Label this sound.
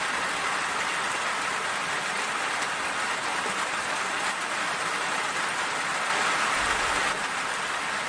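rain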